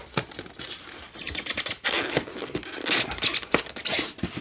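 Packaging being handled by hand: rustling, scraping and light knocks of a cardboard box and its foam packing tray being dug through, with irregular crinkles and clicks that get busier partway through.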